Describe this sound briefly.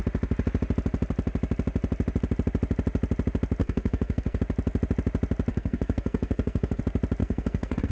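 Dirt bike engine running under way, a rapid, steady pulsing close to the helmet-mounted microphone.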